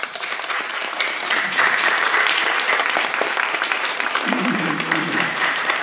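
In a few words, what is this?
audience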